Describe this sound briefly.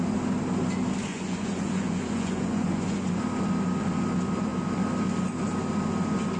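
Diesel engines of an asphalt paver and a dump truck running steadily at a loud, even drone while asphalt is unloaded into the paver.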